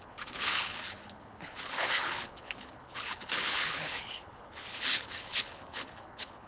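Hard, dry snow being scraped and scooped together by hand on a table top: several scrapes with short pauses between, and a few small knocks near the end.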